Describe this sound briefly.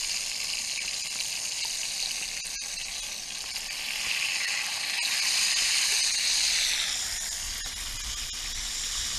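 Back bacon rashers frying in a small pan.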